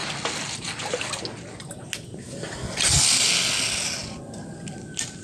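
A sudden splash at the water surface around a topwater popper lure, lasting about a second: a hampala barb striking the popper. A sharp click comes just before the splash and another near the end.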